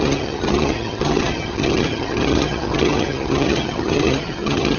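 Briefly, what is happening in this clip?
Freight train of coal hoppers and gondolas rolling past at close range: a steady rumble of steel wheels on rail with evenly spaced clickety-clack as the car trucks cross the rail joints.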